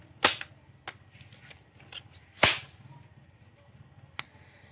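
Disposable examination glove being peeled off a hand: two sharp snaps of the rubber, about two seconds apart, with a few fainter clicks and rustles between.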